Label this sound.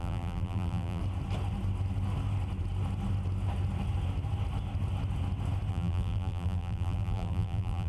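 car engine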